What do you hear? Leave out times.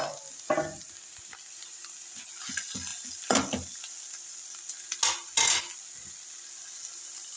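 Steel ladle scraping and knocking against an aluminium pot while amaranth leaves are stir-fried. The stirring comes in irregular bursts of strokes, with pauses, over a steady sizzle of frying.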